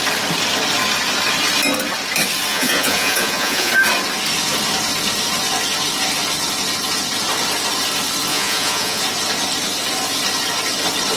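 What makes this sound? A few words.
metal utensil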